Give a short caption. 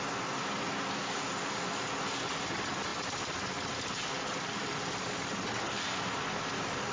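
Concrete mixer with pump running steadily: a loud, even machine noise with a constant hum.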